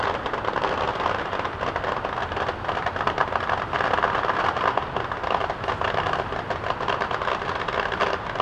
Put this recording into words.
Fireworks and firecrackers, Zoom H4n+ Rode NT4